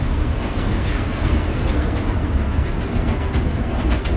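Escalator running: a steady low mechanical rumble with faint clicks and clatter from the moving steps.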